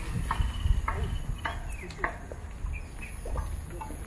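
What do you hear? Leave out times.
Dusk outdoor ambience of calling wildlife.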